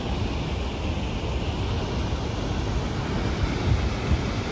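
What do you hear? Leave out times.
Crescent Falls on the Bighorn River: the waterfall's steady rush of falling water, loud and unbroken.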